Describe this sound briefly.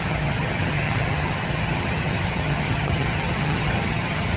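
Outdoor ambience: a steady low rumble and hiss.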